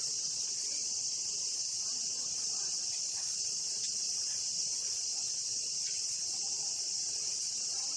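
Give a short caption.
A chorus of cicadas: a steady, high-pitched drone without a break.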